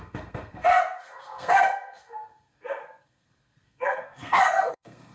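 Dog barking: about five barks spread over a few seconds, the first coming after a few quick faint ticks.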